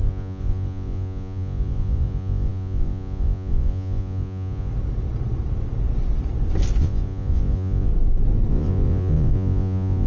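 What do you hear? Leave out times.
Steady low rumble of a car's engine and tyres heard from inside the cabin, with a few faint clicks.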